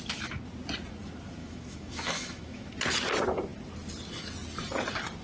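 Sheets of paper being handled and shuffled: several short rustles, the loudest a little under three seconds in.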